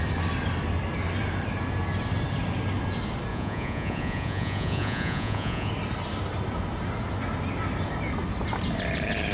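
Outdoor ambience: a steady low rumble under scattered bird chirps and thin whistled calls, with a louder cluster of calls about eight and a half seconds in.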